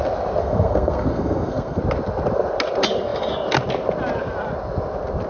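Skateboard wheels rolling steadily over smooth concrete, with a few sharp clicks a little past the middle.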